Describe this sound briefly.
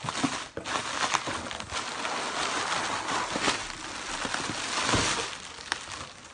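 Plastic bubble wrap crinkling and rustling as it is handled and pulled out of a cardboard box.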